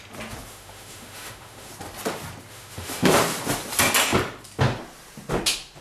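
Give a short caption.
Interior door being opened and swung, a run of clicks, knocks and thuds.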